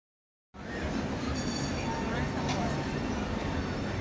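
Outdoor city street sound: a steady traffic rumble with people's voices in the background, cutting in just under a second in.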